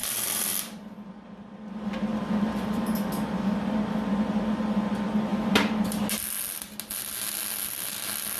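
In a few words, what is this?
welder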